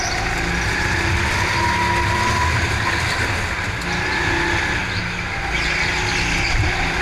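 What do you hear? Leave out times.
Go-kart engine running on track, its pitch rising and falling over and over as the kart accelerates and slows through the corners, over a steady low rumble. A few sharp knocks and brief tyre squeals cut in.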